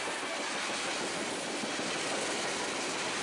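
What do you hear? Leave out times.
Freight train's tank cars rolling past close by, steel wheels on the rails making a loud, steady noise with a rhythmic clicking over the rail joints.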